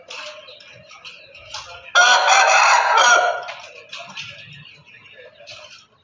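Mianwali Aseel rooster crowing once, a loud crow starting about one and a half seconds in and lasting just over a second.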